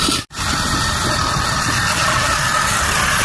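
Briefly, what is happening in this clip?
Small electric motors and gearboxes of radio-controlled toy vehicles whirring and rattling with a wavering whine. The sound comes in several stretches, each broken off abruptly for a moment.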